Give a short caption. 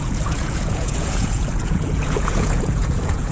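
Choppy water sloshing and lapping close to a camera at the surface, over a steady low rumble of wind buffeting the microphone.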